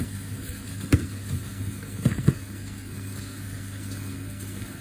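Three sharp knocks against a plastic bowl as ground spice powder is mixed in it, one about a second in and two close together a little over two seconds in, over a steady low hum.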